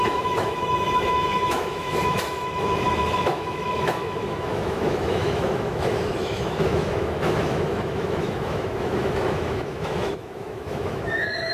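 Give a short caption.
New York City Subway trains of R142A and R188 cars running through an elevated station: a steady rumble of wheels on rail with frequent clicks.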